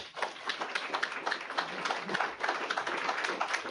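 Audience applauding, many hands clapping at once in a dense, even patter.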